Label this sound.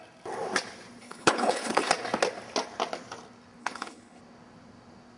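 skateboard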